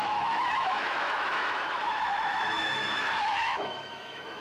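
Car tyres screeching and skidding under engine noise during a high-speed car chase. The loud screech cuts off abruptly near the end.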